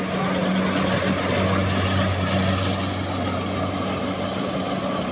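Kubota DC60 combine harvester's diesel engine running at a steady pace, a low even drone as the tracked machine pulls away across the muddy rice field.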